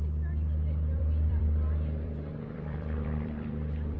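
A steady low engine drone, loudest in the middle and easing off a little past halfway, with a faint voice over it.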